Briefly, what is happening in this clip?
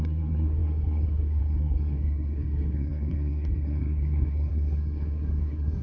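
Steady low rumble of a car driving, heard from inside the cabin: engine and road noise at an even pace.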